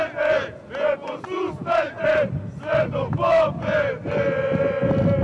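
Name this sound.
crowd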